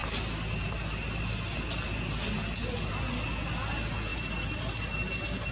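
Insects droning steadily at a high pitch, growing louder near the end, with a few faint clicks.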